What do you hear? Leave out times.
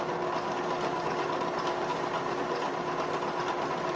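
Vertical milling machine running with its spindle turning at a constant speed, as when picking up an edge with an edge finder: a steady motor hum and whine with a few fixed pitches over a hiss, unchanging throughout.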